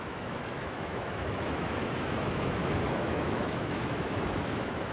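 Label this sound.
ocean waves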